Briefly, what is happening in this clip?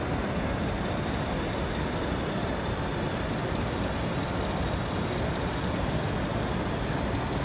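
Steady, even background noise of a busy exhibition hall: a low, unchanging rumble with no clear tone or rhythm.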